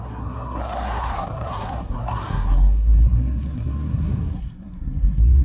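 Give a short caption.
Electric motor and gear drive of an MST scale RC crawler whining, its pitch rising and falling with the throttle as it works through mud.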